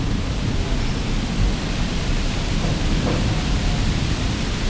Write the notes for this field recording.
(description in English below), In de binnentuin van een woonblok staat een grote populier. De boom maakt een hard ritselend geluid. Een van de bewoonsters van dit blok vindt dit geluid prachtig en rustgevend. De populier is een natuurlijk geluid en maakt de stilte tastbaar. There's a large poplar tree in the courtyard of this residential block. The tree makes a strong rustling sound. An inmate of this building experiences this sound as beautiful and relaxing. The poplar is a natural sound and makes the silence palpable.